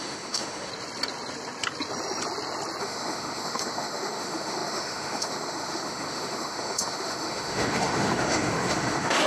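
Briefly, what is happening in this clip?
Shallow stream running over rocks.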